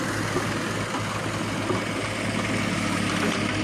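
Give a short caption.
JCB 3DX backhoe loader's diesel engine running steadily while the backhoe arm digs, with scattered short knocks as the bucket works the soil.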